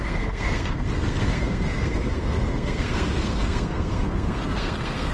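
Strong wind of nearly 30 knots buffeting the microphone on a sailboat's deck, with waves rushing along the hull. A faint, high wavering whistle runs under it and drops lower about halfway through.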